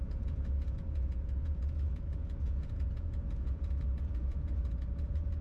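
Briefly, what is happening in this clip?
Freight locomotive cab noise.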